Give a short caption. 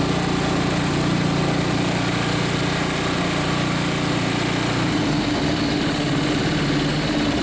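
Toro 521 snowblower engine running a homemade air compressor, pumping up the air tank.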